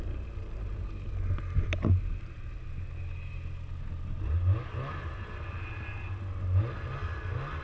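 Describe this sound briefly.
Snowmobile running while riding over snow, a steady low engine and track rumble with a few sharp knocks from bumps.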